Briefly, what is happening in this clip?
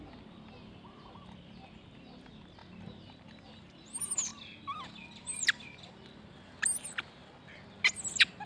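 Birds chirping: about a dozen short, high-pitched chirps scattered at irregular intervals, some in quick clusters, over a faint outdoor background.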